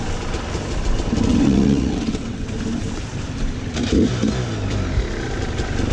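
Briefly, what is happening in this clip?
Sherco enduro motorcycle engine revving up and down in short repeated bursts as it is ridden slowly over rocks and through brush.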